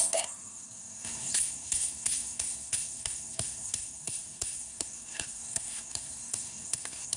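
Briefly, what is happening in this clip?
Hands swishing raw prawns in a clay pot of water, with splashes and trickles.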